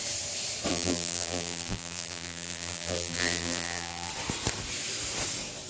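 A steady hiss with a few sharp knocks and rustles from a phone being moved about.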